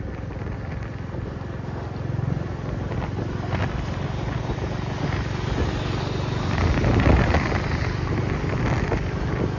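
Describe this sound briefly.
Royal Enfield motorcycle riding at speed: the engine running under heavy wind buffeting on the microphone, swelling and easing in gusts.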